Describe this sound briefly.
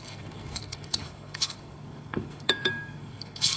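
Kitchen clatter: utensils clinking against a glass mixing bowl and small dishes, with knife taps on a cutting board.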